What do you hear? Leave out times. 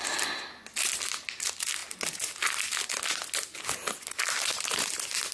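Hershey's chocolate bar wrapper crinkling as it is unwrapped by hand: a dense, irregular crackle of wrapper handling.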